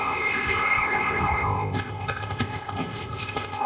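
A cat yowling: one long, drawn-out call, level in pitch and dropping away at its end, then a second call starting just before the end.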